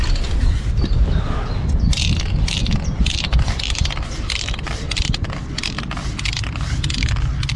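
Aerosol spray paint can sprayed in many short hissing taps, about three half a second in places, laying down fine strokes of paint.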